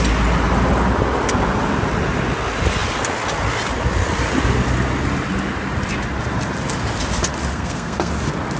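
Street traffic noise: cars passing along a city street, a steady low rumble, with scattered light clicks in the second half.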